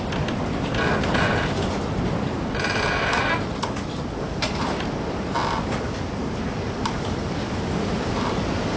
Fläsch, Schweiz - Wind in einem Holzschopf
WIND, KNARREN, AUTOPASSAGE
NOVEMBER 1998
Fläsch, Switzerland, 14 November 1998, ~18:00